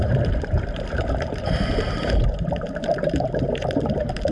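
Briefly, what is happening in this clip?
Underwater sound of a diver breathing through a regulator.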